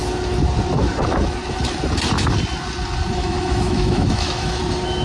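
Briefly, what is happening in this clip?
Nishitetsu 600 series electric train standing at a platform, its equipment humming over a low rumble.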